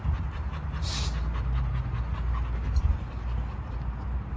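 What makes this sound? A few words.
dog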